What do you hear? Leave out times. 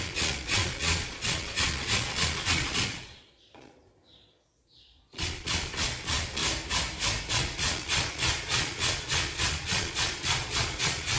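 An avocado seed being grated on a metal box grater.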